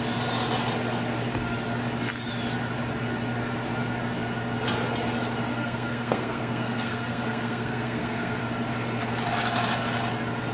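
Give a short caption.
A steady machine hum with scattered clicks and knocks as parts of a vending machine are handled.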